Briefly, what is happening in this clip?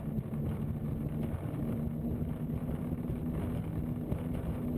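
Engines of a 36-foot Cigarette Gladiator powerboat running at speed.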